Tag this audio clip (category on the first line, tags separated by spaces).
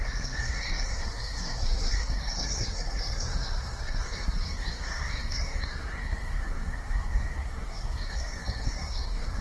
Soundscapes > Nature
alice-holt-forest meadow nature field-recording phenological-recording soundscape natural-soundscape raspberry-pi